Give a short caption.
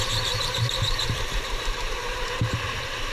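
Electric go-kart motor whining, its pitch rising and falling over and over with speed, and tyres squealing in the corners several times. Short low thumps come through throughout.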